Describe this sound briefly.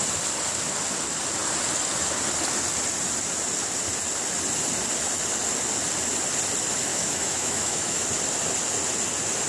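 Fast mountain river rushing and splashing over boulders and stones: a steady, even rush of whitewater.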